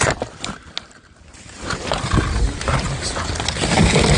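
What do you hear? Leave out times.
Rummaging through a pile of stored belongings: plastic bags rustling and items knocking and shifting.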